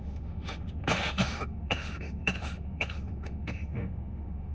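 A man coughing into his fist, a run of hard coughs while smoking, the loudest about a second in and then several weaker ones.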